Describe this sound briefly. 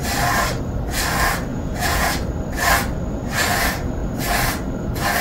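Pet grooming brush stroking through a dog's coat.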